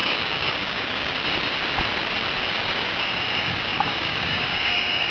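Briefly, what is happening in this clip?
Dirt bike engine running while riding along a forest dirt track, heard through steady wind rush on a helmet-mounted camera's microphone.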